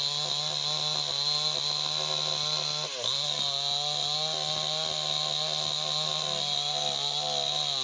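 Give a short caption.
STIHL MS 881 two-stroke chainsaw running at full throttle while cutting through a teak log.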